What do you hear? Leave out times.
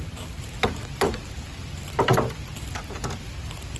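Steady rain falling, with sharp wooden cracks as small sticks of kindling are cut and broken with a knife.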